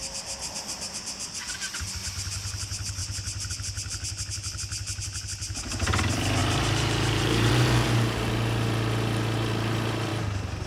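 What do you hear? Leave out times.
Insects chirr in a fast, even pulse.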